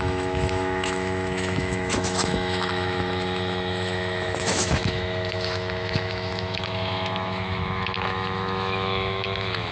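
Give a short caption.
Giant radio-controlled model airplane flying overhead, its engine droning steadily.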